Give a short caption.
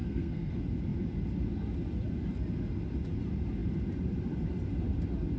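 Steady low rumble of a jet airliner's engines and airflow heard inside the passenger cabin during the approach for landing.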